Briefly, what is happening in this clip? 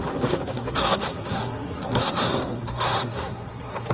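A knife slicing through a cabbage head on a wooden cutting board.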